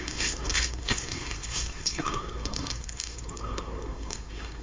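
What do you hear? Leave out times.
Close-miked eating sounds: a wooden spoon scraping and clinking against glass and ceramic bowls while bibimbap is mixed and scooped, and wet chewing of mouthfuls of sea squirt bibimbap. The clicks and clatter run densely, broken by three very short silent gaps.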